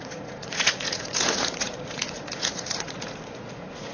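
A trading-card pack wrapper being torn open and crinkled: a dense run of crackles for about two and a half seconds, settling down near the end.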